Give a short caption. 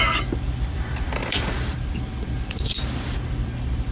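Scattered small clicks and taps.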